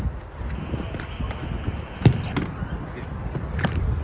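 Football strikes during goalkeeper drills: a few sharp thuds of the ball being kicked and caught in goalkeeper gloves, one right at the start, two a little after two seconds and one near the end, with voices in the background.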